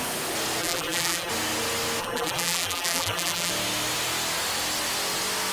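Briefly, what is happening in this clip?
Twin centrifugal-supercharged 427 LS V8 making a wide-open-throttle dyno pull: a loud, steady engine note with a high supercharger whine rising in pitch as revs climb.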